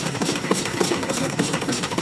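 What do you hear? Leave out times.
Six-inch-scale Burrell scenic traction engine running under steam, its crank and motion work clattering in a quick, even rhythm.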